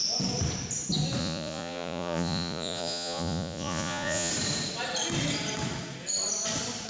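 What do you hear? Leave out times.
Basketball bouncing on a hardwood gym floor during a pickup game, with short high squeaks of sneakers on the floor and players' voices, all echoing in a large hall.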